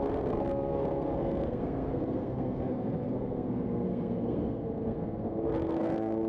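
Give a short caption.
Kawasaki Z800's inline-four engine pulling hard through the gears. Its pitch rises.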